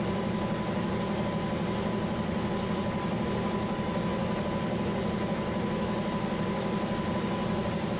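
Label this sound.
lathe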